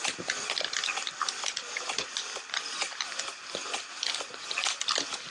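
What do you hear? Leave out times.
Paper being folded and creased by hand: irregular crinkles and sharp crackles.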